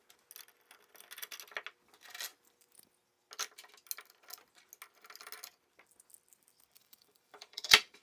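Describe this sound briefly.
Handling noise from assembling an ultracapacitor bank: irregular light metallic clicks and clinks of washers and terminal hardware, with capacitor cans set against the circuit board.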